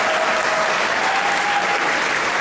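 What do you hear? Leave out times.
A brief hush.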